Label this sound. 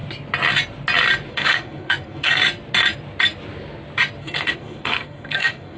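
spatula on mortar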